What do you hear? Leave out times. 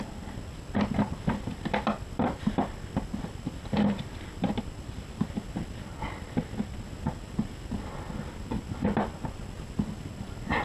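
Irregular clicks, scrapes and knocks of a screwdriver and a rubber gas hose being worked through the plastic side panel of a Honda EU2000 generator.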